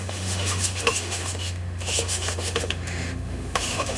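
Metal hand dough hook stirring a wet flour-and-water batter in a stainless steel mixing bowl: irregular light scrapes and clicks of metal on the bowl.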